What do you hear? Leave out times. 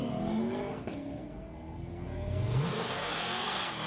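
Big engines of classic Chevrolet convertibles revving and accelerating away one after another, the pitch sweeping up with each pull-away.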